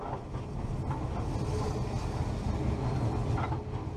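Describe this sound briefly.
Train running on the rails, heard close up from the front of a locomotive coupled behind a steam locomotive's tender. A steady heavy rumble carries clicks of wheels over rail joints.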